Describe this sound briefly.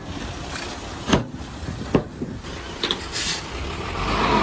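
Heavy diesel earthmoving machinery running steadily.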